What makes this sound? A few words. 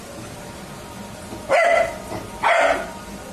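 dog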